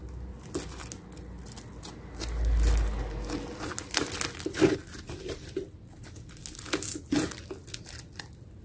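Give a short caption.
Bubbly foam slime being squeezed, stretched and pressed by hand, giving irregular clusters of sharp, sticky crackles and pops.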